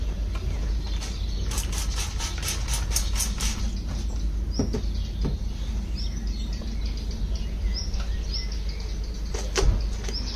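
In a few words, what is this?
spray bottle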